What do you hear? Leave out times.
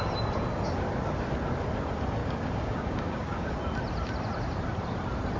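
Bald eagle giving series of high, chittering warning calls in several bursts.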